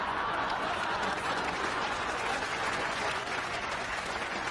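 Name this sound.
audience applause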